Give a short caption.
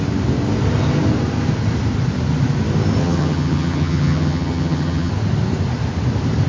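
Road traffic noise: cars, motorbikes and trucks in slow, congested traffic, a steady low rumble.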